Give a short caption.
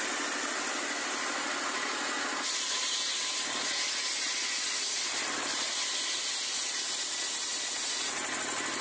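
Stationary diesel engine driving a large circular saw blade, running steadily with a high whine.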